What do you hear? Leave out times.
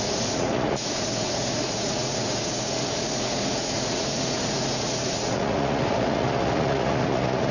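Gravity-feed paint spray gun hissing in several long passes, the hiss breaking off briefly between passes as the trigger is released, over a steady machine hum.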